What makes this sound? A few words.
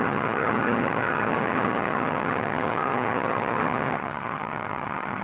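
traffic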